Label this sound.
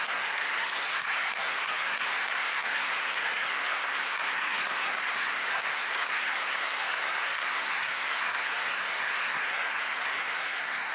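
applause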